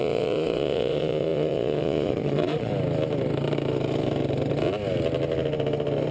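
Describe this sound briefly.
Sport quad engine run hard from the handlebars, revving up and dropping back again and again as it shifts and slows.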